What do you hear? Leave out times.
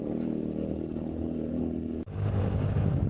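Vehicle engine running steadily while driving on a mountain road.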